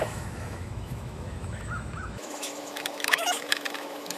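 Clicks and handling noise of a crimping tool and wire being worked at a metal electrical box, loudest twice in the second half, with a few harsh bird calls.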